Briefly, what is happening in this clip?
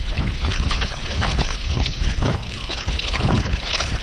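Cyclocross bike riding over leaf-covered forest singletrack.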